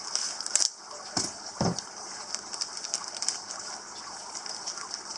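Thin plastic bag crinkling and rustling as it is cut open with a knife and pulled apart by hand, with two short low thuds about one and one and a half seconds in.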